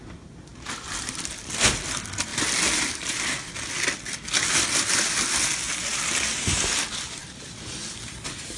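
Clear plastic bag crinkling as it is pulled off an aquarium canister filter, heaviest through the middle, with a couple of knocks from handling the filter.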